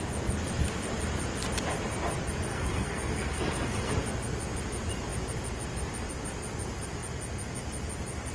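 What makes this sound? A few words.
insects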